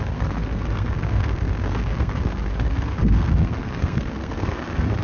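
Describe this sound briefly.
Steady rain falling.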